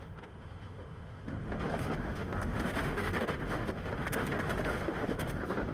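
Excavator demolishing a mobile home, heard faintly: a steady low engine rumble, joined about one and a half seconds in by a dense run of cracks and crunches as debris is broken and moved.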